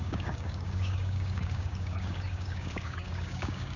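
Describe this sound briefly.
Small rocky stream trickling steadily, with a few faint ticks.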